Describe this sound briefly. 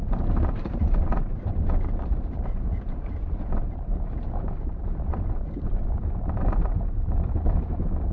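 Off-road vehicle crawling over a rough, rocky track: a low rumble of engine and tyres with irregular knocks and thumps as the wheels and body jolt over stones.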